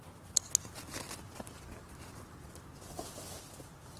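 A dog-training clicker giving two sharp clicks about a fifth of a second apart, about half a second in, marking the dog's successful run through the agility weave poles.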